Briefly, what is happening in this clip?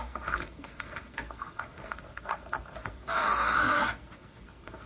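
Sheets of card sliding and rubbing against a plastic tab punch board, with scattered clicks and taps as they are lined up and punched.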